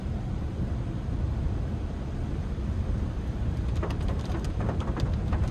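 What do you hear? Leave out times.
In-cabin rumble of a Honda Brio's engine and tyres climbing a steep hill, the engine labouring in third gear, which cannot hold the climb.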